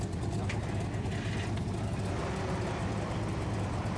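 1967 Corvette Stingray's 427 cubic-inch big-block V8 (L68) idling steadily, with a deep even exhaust note.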